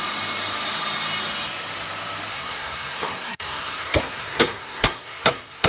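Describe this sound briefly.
Wooden mallet driving a chisel into a wooden door frame.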